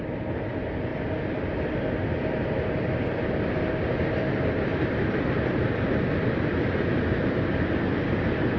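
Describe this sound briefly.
Freight train approaching and running past across a lake.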